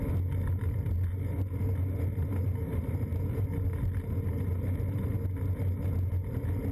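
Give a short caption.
Steady, loud low rumble from a moving bicycle's seat-post-mounted GoPro Hero 2: wind buffeting the camera and road vibration coming up through the bike frame, with no distinct events.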